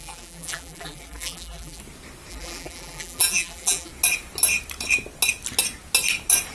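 Metal fork clinking and scraping against a plate while food is gathered up. Faint and sparse at first, then from about halfway in a quick run of sharp clicks, about four a second.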